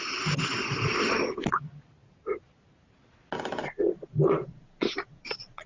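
Noise picked up by an open microphone on a video call: a hissing rush for over a second, cut off by a sharp click, then several short scattered noises.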